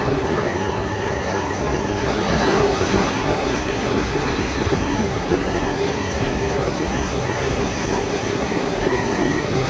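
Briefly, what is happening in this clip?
LDPE blown film extrusion line running: a steady mechanical hum and whir with a few faint steady tones.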